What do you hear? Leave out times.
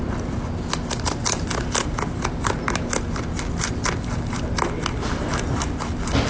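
A rabbit crunching a crisp lettuce leaf close up.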